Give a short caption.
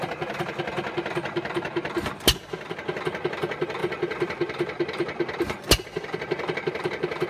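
1919 Jaeger hit-and-miss engine running under the load of two ice cream freezers.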